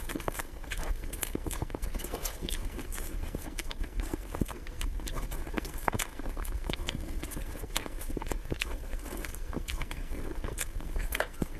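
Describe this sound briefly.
Close-miked mouth sounds of eating soft mousse cake: a quick, irregular run of wet lip smacks and sticky chewing clicks.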